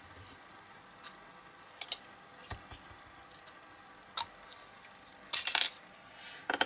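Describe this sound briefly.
Small screwdriver prying and scraping plastic parts out of a diecast metal Matchbox model car body: scattered light clicks and scrapes.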